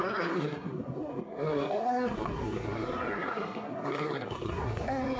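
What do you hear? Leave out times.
Male lions fighting, roaring loudly and almost without a break.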